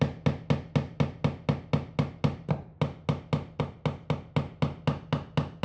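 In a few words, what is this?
hammer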